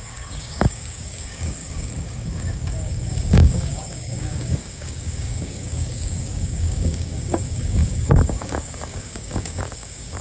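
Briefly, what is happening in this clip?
Night insects, likely crickets, keep up a steady high-pitched chirring. A few sharp knocks cut through it.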